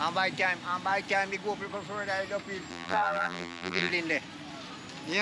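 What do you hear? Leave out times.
A man talking in Jamaican Patois, in short phrases with brief gaps, over a steady low hum.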